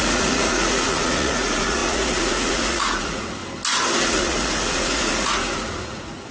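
Fuel-oil boiler burner running: a steady rushing blower noise over a low hum, with a few sharp clicks around the middle. It cuts in at the start, dips for a moment a little past halfway, and dies away over the last couple of seconds.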